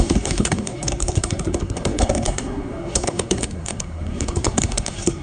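Typing on a computer keyboard: faint, quick, irregular key clicks in short runs with brief pauses.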